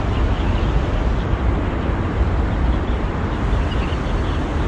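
Steady low outdoor rumble with faint, short high chirps scattered through it.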